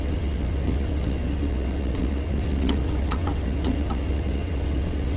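Steady low background hum, with a few faint light clicks about halfway through.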